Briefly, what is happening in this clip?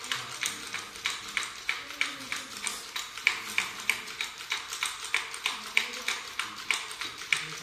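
A small wooden hand palanquin (god-chair used in temple divination), shaken between two bearers.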